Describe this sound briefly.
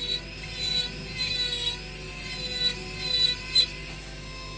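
Rotary carving tool fitted with a small tungsten carbide ball burr, whining at high speed, its pitch dipping and wavering as the burr cuts into the wood.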